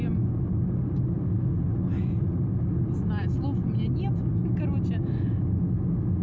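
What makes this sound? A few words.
car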